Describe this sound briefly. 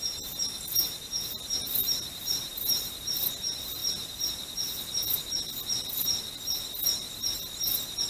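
Night insects calling.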